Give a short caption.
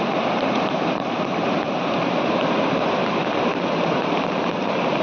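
Heavy rain falling in a steady hiss, dotted with frequent sharp ticks of single drops landing close by.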